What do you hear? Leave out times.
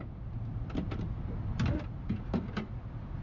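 2005 Mazda MPV power window regulator and motor knocking and rattling against the door's sheet metal as it is worked out through the inner door panel: irregular clanks and clicks over a steady low background hum.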